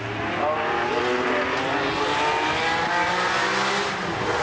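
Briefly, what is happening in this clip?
Porsche 906 Carrera 6 race cars' two-litre flat-six engines running hard on track, the engine note climbing and falling through gear changes.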